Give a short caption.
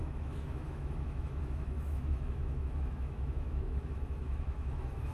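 Prague tram running along its track, heard from on board: a steady low rumble of wheels on rail and running gear.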